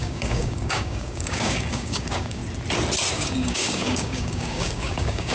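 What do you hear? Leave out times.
Wire shopping cart being handled, with scattered sharp metal clanks and rattles.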